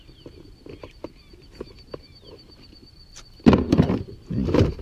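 Light clicks and small knocks of metal fishing pliers and tackle while a hook is worked out of a small traíra, over a steady high thin trill and faint chirps. A little over halfway through, louder rustling and knocks start as a fish-lip grip is picked up and handled close by.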